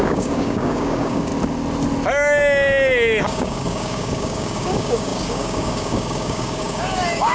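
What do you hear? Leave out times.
Steady low hum of a small boat's outboard motor.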